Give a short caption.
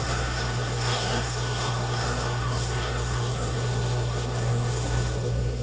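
Table saw cutting a groove along a wood strip pushed against the fence, a rough hiss over a steady low hum.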